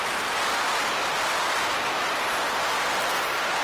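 Loud, steady rush of airflow and engine noise picked up by a camera mounted on a radio-controlled model jet in flight, as it turns to line up with the runway.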